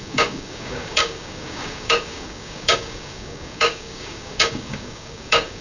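Steady, even ticking, one sharp tick a little under every second, over a low steady drone.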